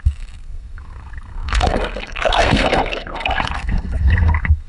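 Sea water splashing and sloshing against a camera held at the water's surface, with a loud stretch of splashing from about two seconds in until near the end.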